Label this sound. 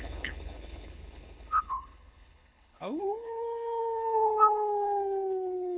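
rocket launch sound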